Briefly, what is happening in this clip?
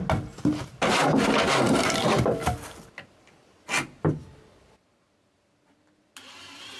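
Hand-tool building work.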